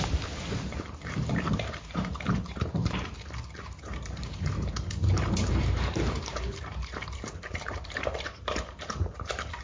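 Dog eating a raw egg from a stainless steel bowl: wet lapping and chewing, with scattered short clicks against the metal bowl.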